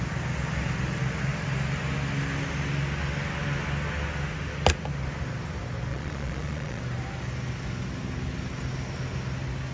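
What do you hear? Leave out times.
Street ambience with a steady low hum of motor vehicle engines, and a few sharp clinks of cups and dishes at the coffee cart.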